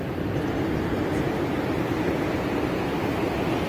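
Steady roar of ocean surf breaking on the shore, with a low rumble of wind on the microphone.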